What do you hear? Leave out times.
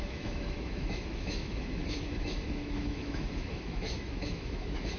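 Passenger train coaches rolling past at speed: a steady rumble of wheels on rail with repeated clicks over the rail joints.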